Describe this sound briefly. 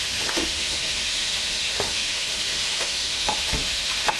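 Duck pieces browning in olive oil and butter in an enameled cast iron dish give a steady sizzle.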